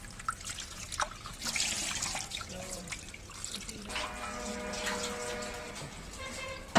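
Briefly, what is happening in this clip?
Water splashing and dripping as leafy greens are rinsed by hand in a water-filled clay bowl at a steel sink, with a tap running.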